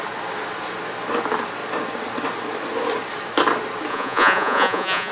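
Metal hand tools and screws clinking and knocking on a workbench as they are picked up: a handful of sharp, separate clicks, the loudest about four and a half seconds in.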